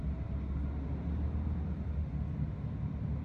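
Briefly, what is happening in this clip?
Inside a city transit bus on the move.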